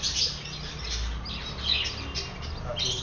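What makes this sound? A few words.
budgerigar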